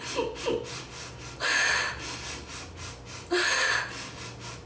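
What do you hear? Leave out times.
A woman sob-breathing.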